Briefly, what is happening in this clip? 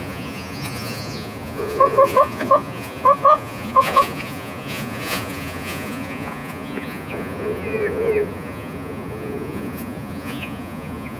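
Chickens clucking.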